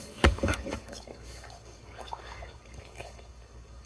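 A single bump on a handheld microphone about half a second in, followed by a few smaller clicks and then faint scattered clicks and rustles.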